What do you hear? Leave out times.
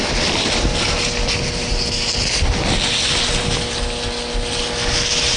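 Ripstop nylon fabric rustling and swishing in irregular swells as a sewn underquilt shell is pulled and turned right side out by hand, over a faint steady hum.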